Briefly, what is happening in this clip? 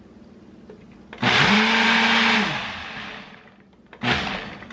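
Countertop blender run in four bursts.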